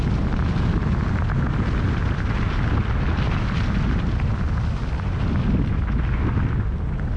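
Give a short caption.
Steady wind buffeting on a GoPro's microphone, mixed with the rolling noise of mountain-bike tyres during a ride: a loud, continuous low rumble with a rougher hiss over it.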